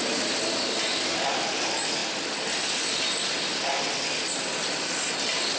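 Drill-bit forming machine working the spiral flutes into a red-hot steel twist-drill blank, giving off a steady, dense mechanical noise with a thin squeal high up.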